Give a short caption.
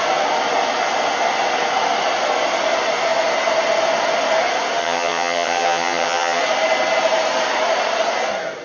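Hand-held hair dryer blowing steadily, a rushing of air with a steady motor hum, used to push wet acrylic paint across the canvas.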